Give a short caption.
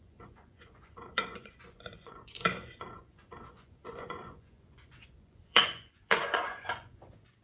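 A metal fork clinks and scrapes on a ceramic plate in scattered light knocks.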